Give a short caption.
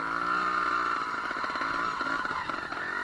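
Sherco 290 trials motorcycle's single-cylinder two-stroke engine running while the bike is ridden along a dirt trail, its pitch rising and falling with the throttle.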